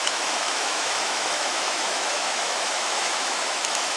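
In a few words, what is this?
river rapids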